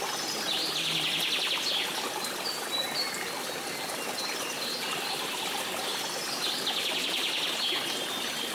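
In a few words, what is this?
birds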